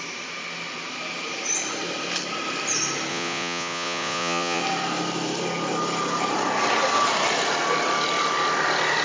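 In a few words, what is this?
motor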